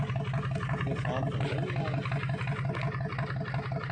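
Engine of a fishing launch running steadily at idle: a low hum with an even, rapid knock of about six or seven beats a second.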